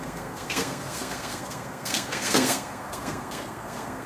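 Cardboard box flaps and packaging being opened and handled by hand, with a few short scrapes and rustles, busiest a little after two seconds in.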